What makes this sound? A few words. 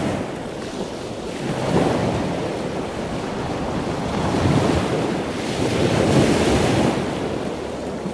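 wind noise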